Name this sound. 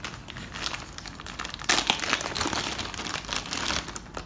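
plastic bag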